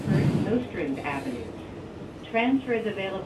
Soundscapes > Urban
Riding inside NYC train
Inside a Church Av bound G train. Recorded using a Zoom H4n Pro.